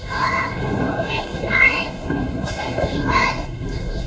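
Children's high-pitched voices, with three loud calls whose pitch rises and falls, about a second and a half apart, over a steady background of murmur.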